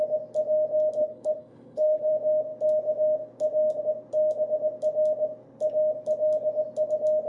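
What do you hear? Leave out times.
Morse code from an amateur radio transceiver in a CW contact: a single steady pitch keyed on and off in quick dots and dashes, with short patches of band hiss between some characters.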